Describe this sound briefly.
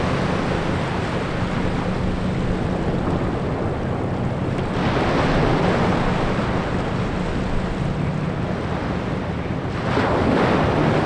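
Small ocean waves breaking and washing up over wet sand between rocks: a steady rush of surf that swells louder several times as each wave comes in.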